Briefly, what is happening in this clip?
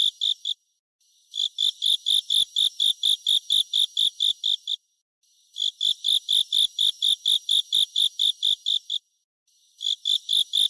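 An insect stridulating.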